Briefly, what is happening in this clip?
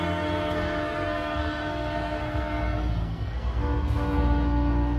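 Semi-truck air horns blowing several tones at once.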